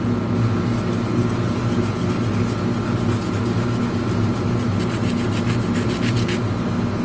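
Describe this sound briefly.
An air conditioner whirring steadily with a constant hum.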